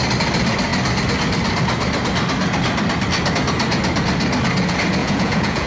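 Pinfari looping roller coaster train being hauled up its chain lift hill: the lift chain clatters in a fast, even stream of clicks over a steady low hum.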